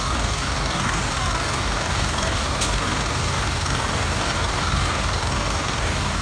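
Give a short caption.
City street traffic with buses and cars idling and creeping in a queue, a steady low engine rumble.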